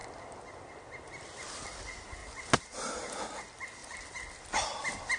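A sharp snap about two and a half seconds in, then close to a second of wild-turkey calling, with another short burst near the end. A faint high chirp repeats about twice a second underneath.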